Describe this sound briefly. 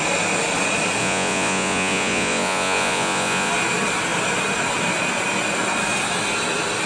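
Robot vacuum-mop running as it cleans the floor: the steady whirring hiss of its suction fan, with a faint high whine over it.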